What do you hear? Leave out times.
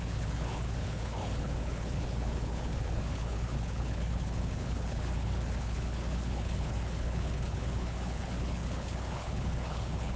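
Steady road noise inside a vehicle driving on a rain-wet highway.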